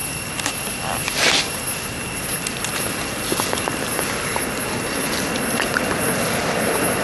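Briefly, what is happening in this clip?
Scattered small clicks and rustles in dry leaf litter.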